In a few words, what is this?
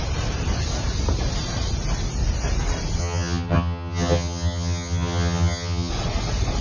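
spray can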